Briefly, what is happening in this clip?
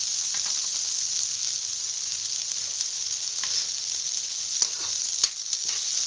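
Chopped garlic and onion sizzling in hot oil in a wok while being stirred.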